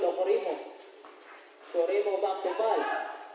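A man's voice speaking in two short stretches with a pause of about a second between them.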